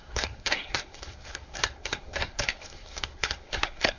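Tarot cards being shuffled by hand: a fast, irregular run of light papery clicks and flicks.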